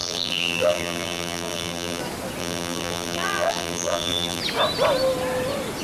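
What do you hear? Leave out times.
Birds chirping: many short, quick chirps and trills scattered throughout, over a soft steady background.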